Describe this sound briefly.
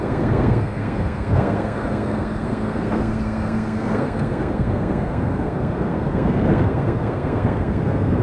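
Yamaha sport motorcycle's engine running under way.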